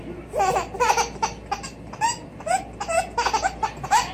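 A baby laughing hard, in repeated bursts of giggles.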